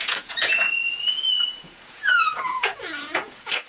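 A door creaking open: a couple of clicks, a long high hinge squeak that rises slightly, then a shorter squeak falling in pitch, and one sharp click near the end.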